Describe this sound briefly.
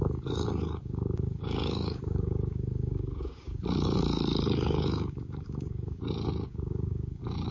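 Tabby cat purring steadily close up.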